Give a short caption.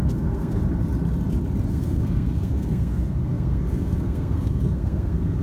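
Steady low roar of a jet airliner's engines and airflow inside the passenger cabin during the climb after takeoff.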